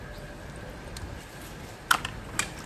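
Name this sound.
water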